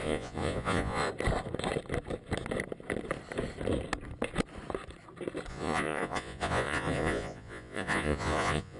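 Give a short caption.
Rough, crackly noise of wind and choppy water on a small inflatable motorboat, picked up through a housed action camera, with many knocks and scrapes.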